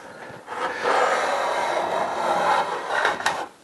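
Homemade wooden chamfer plane, its iron cut from an old jointer blade, pushed along the sharp edge of a board in one long steady stroke of about three seconds, the blade shaving off a thin curled strip of wood.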